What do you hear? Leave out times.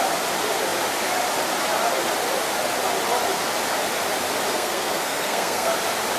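Heavy tropical downpour: steady rain with water gushing off the roof in a thick stream from a spout.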